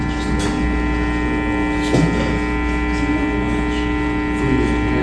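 Steady mains hum and buzz from stage amplifiers and PA, several steady tones held together, with a faint knock or two.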